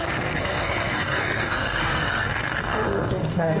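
Steady hissing noise, fading out a little past halfway, with a voice starting near the end.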